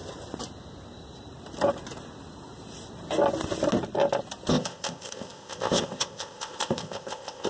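Rummaging through rubbish in a dumpster: irregular knocks, clunks and rustles of boxes and bags being shifted, mostly from about two and a half seconds in.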